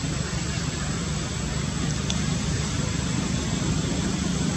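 Steady background noise with a low rumble and a thin, steady high whine, and one faint tick about two seconds in.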